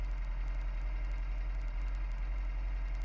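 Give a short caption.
A vehicle engine idling steadily close to the microphone, an even low rumble with no change in speed.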